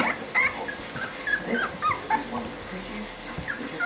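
A litter of three-week-old Staffordshire bull terrier puppies whimpering and squeaking: many short, high calls, some sliding up or down in pitch, overlapping one another.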